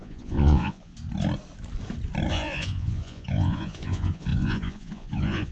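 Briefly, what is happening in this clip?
Pigs grunting while being fed: a dense run of short, irregular grunts that goes on throughout.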